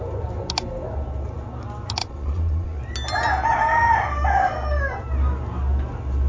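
A rooster crows once, a call of about two seconds starting about two and a half seconds in. Before it come two short pairs of sharp clicks.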